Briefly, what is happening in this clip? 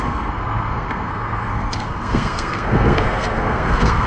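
Sharp clicks and scrapes as meter test probes and a sheet-metal electrical disconnect box are handled, over a steady low hum.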